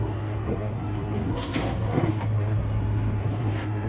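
Steady low machine hum from the animal-ambulance truck and its tail-lift equipment, with a short hissing burst about one and a half seconds in and a shorter one near the end.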